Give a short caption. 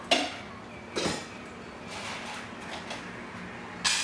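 Dog food bowls and utensils clattering as they are handled at a counter.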